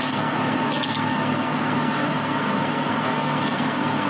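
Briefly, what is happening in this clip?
Hands peeling boiled eggs in a pot of water: wet squishing and light splashing, over a steady machine hum.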